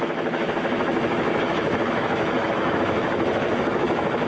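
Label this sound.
helicopter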